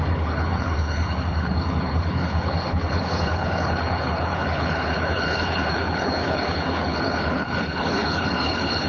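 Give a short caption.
Freight train passing below: diesel locomotives running and boxcars rolling over the rails, a steady low rumble.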